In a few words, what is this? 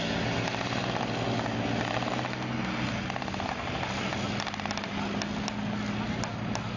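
gunfire, tank engine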